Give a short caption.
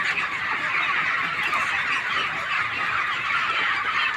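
A large flock of white broiler chickens calling all at once: a dense, continuous din of many short overlapping cheeps.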